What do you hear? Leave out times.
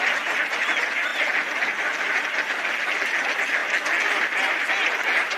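Steady, dense din of a large flock of waterfowl calling together: whooper swans and ducks.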